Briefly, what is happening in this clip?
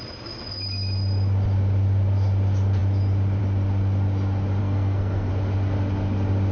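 A diesel passenger train pulling into the station, its noise building as it comes in, with high squealing as it slows.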